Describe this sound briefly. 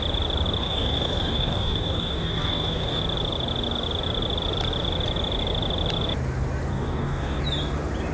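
Outdoor field ambience: a steady low rumble with a few short, falling chirps.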